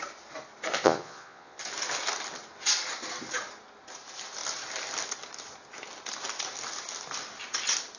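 The cardboard lid of a plastic model kit box being lifted, with a sharp knock about half a second in. Then the crinkly rustling of clear plastic bags of sprues being handled and taken out onto the cutting mat.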